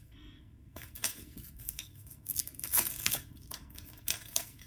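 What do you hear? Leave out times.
Metal sections of a TREKOLOGY collapsible trekking pole clicking and clacking as the pole is unfolded, extended and locked, with short scraping rasps between the clicks. About a dozen sharp, irregular clicks.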